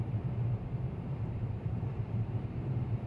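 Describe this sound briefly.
Steady low rumble of tyre and wind noise inside a car cabin while cruising fast on an open highway.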